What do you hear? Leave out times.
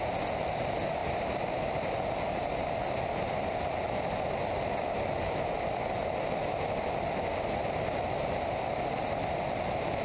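Steady rush of airflow over a camera mounted on the outside of an ASK 21 glider in gliding flight, an even, unbroken noise with a faint thin whistle above it.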